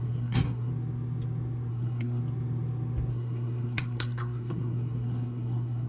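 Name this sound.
faucet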